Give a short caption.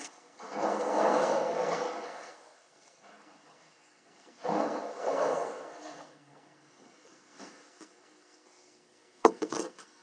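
Close handling noise against wooden and metal fixtures.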